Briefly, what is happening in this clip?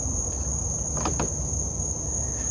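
A few light clicks and taps as a swivel socket wrench and a long box wrench are worked onto a thermostat-housing bolt, trying to seat the socket on the bolt head. A steady high-pitched tone runs underneath.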